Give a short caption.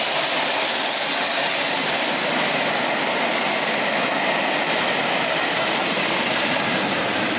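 LNER A4-class three-cylinder 4-6-2 steam locomotive No.4464 "Bittern" approaching and running through at speed with its train.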